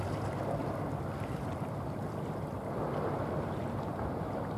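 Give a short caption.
Steady low hum of a large bulk carrier passing across the water, under the wash of waves and wind buffeting the microphone.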